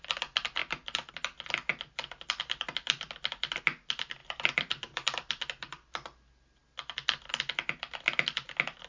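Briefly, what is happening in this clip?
Fast typing on a KBDfans Tofu 65% aluminium mechanical keyboard with lubed (Krytox 205g0) Drop Holy Panda tactile switches, an aluminium plate and GMK keycaps: a dense run of keystrokes broken by a few short pauses.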